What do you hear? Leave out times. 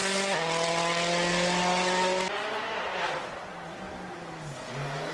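Rally cars' turbocharged four-cylinder engines revving hard.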